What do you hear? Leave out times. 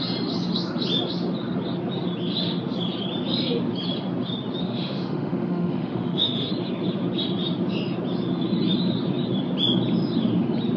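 Small birds chirping, many short high calls coming thick and fast throughout, over a steady low background hum.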